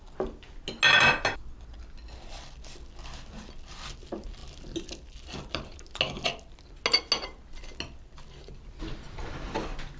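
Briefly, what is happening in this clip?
Forks and knives clinking and scraping on ceramic plates during a meal.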